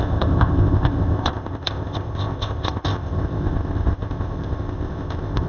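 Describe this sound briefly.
Steady low hum throughout, with a few scattered small clicks and taps as a phone's flex connectors and screws are worked loose with fingers and a small screwdriver.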